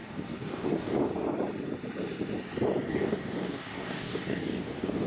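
Kubota rice combine harvester running as it cuts through a standing rice crop: a loud, continuous engine-and-machinery drone that swells and dips slightly.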